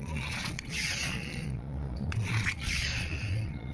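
Small plastic toy airplane's wheels scraping back and forth over rough concrete as it is pushed down by hand, in a few gritty strokes with small clicks.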